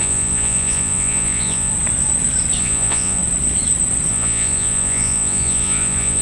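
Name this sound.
cat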